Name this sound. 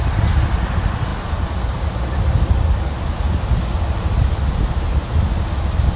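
cricket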